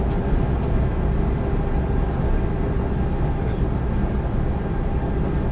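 Steady drone of a heavy lorry's diesel engine and road noise, heard inside the cab while cruising at motorway speed.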